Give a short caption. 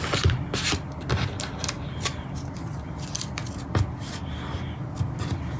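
Paper and cardstock being handled by hand: a series of irregular crisp rustles and clicks.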